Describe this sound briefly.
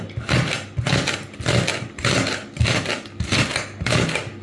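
Chef's knife chopping green onions on a wooden cutting board.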